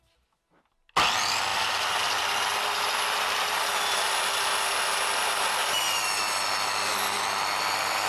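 Electric mitre saw switched on about a second in, spinning up at once and running steadily as the blade cuts. Its whine dips a little in pitch in the second half as the blade takes load.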